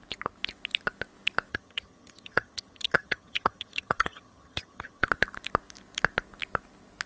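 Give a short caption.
ASMR mouth sounds made right at a small lapel microphone held to the lips.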